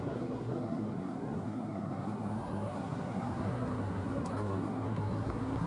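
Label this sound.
engine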